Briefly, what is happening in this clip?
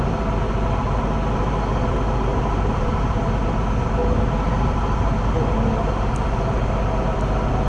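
Electric train running steadily along the line, heard from the driver's cab: a continuous rumble of wheels on rail and air noise, with several steady tones above it.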